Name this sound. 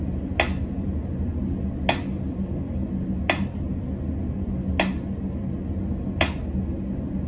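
metronome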